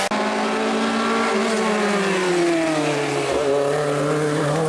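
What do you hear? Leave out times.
Hill-climb race cars at full throttle up a twisty road, one after another: engines rev high and fall away again and again with gear changes and braking for the bends, with some tyre squeal.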